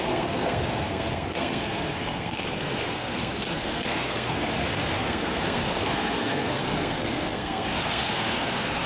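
Ice hockey rink during play: a steady rushing noise of skating and the arena, with two sharp clacks, and a louder skate scrape near the end as the goalie pushes across his crease.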